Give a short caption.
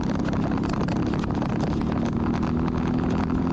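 Briggs & Stratton LO206 four-stroke single-cylinder kart engine running at race pace, heard onboard.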